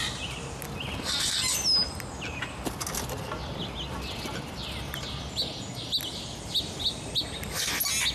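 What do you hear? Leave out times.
Wild birds chirping and calling at a feeder: many short, sharp chirps scattered throughout, with several rapid trilled runs of notes.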